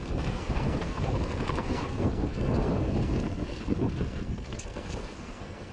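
Wind rushing over the camera microphone and tyres rumbling over a dirt singletrack as a steel hardtail mountain bike rides downhill, with scattered clicks and knocks from the bike. It grows quieter over the last couple of seconds as the bike slows.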